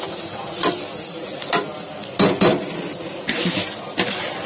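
A ladle knocking about six times on a pressure cooker pot as soaked rice is tipped into the boiling water, over a faint steady simmer.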